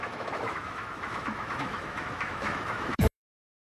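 Car engine idling steadily. The sound ends in a sharp click and cuts off abruptly a little over three seconds in.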